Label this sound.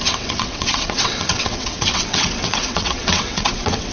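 spoon stirring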